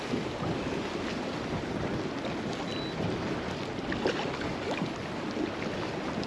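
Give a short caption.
Steady wind noise on the microphone and small waves lapping against a kayak on choppy water.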